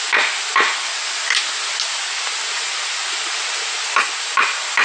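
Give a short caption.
Wooden mallet striking a chisel to cut a mortise into a log: sharp knocks in runs of three or four.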